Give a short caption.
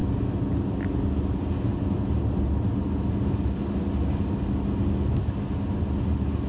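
2003 BMW 318i (E46) four-cylinder engine running steadily with tyre and road rumble as the car drives, heard from inside the cabin.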